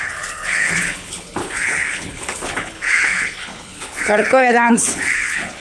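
A bird's harsh, repeated calls, about once a second, six in all.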